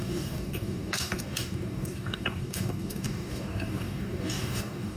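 A few light clicks and taps of a plastic body-wash bottle and slime containers being handled, scattered through, over a faint steady low hum.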